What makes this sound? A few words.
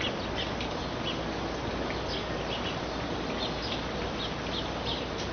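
bird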